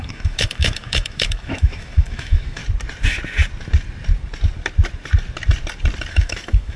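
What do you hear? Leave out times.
Paintball markers firing: several bursts of rapid sharp pops.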